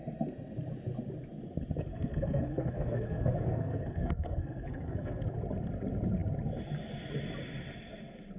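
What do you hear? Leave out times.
Scuba diver breathing through a regulator, heard underwater.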